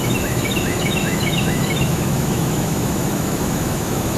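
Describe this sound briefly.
Outdoor wildlife ambience: a steady low hum under a faint, steady high insect drone, with several bursts of rapid, high chirping calls.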